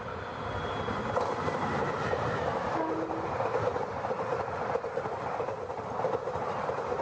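Ranakpur Express passenger train passing at speed, its coaches rushing by with the clickety-clack of wheels on the rails. The sound builds over the first couple of seconds and then holds steady.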